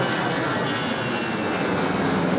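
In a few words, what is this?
jet aircraft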